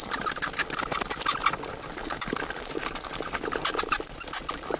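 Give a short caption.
Bats chittering: dense, rapid, high-pitched squeaks and clicks that come in bursts, rising and falling in loudness.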